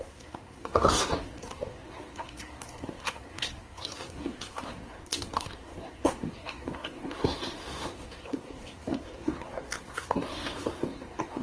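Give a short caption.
Close-miked eating: a person chewing and biting mouthfuls of rice, chicken gizzard and liver curry and raw salad, with many irregular wet mouth clicks and crunches.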